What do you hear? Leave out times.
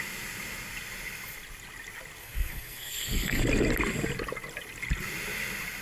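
Scuba regulator breathing heard underwater.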